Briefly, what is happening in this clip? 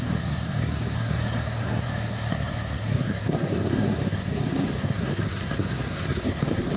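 Electric motor spinning the rotor of a homemade collective-pitch drone test rig: a steady hum with whirring air noise.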